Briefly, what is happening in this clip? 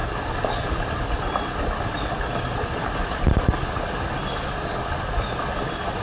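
Muddy floodwater pouring steadily out of a concrete culvert pipe into a pool as it drains through the unblocked culvert.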